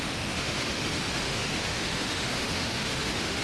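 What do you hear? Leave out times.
Slipstream wind rushing steadily over a wing-mounted camera's microphone in flight: a loud, even hiss that does not change.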